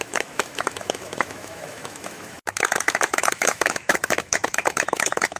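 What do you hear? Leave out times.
Applause: many hands clapping.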